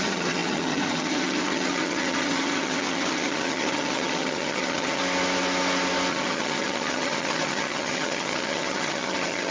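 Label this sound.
router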